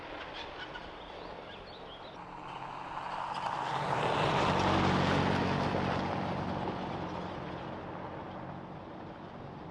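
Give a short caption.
Toyota Tacoma pickup driving on a gravel road, engine running steadily and tyres crunching on the gravel.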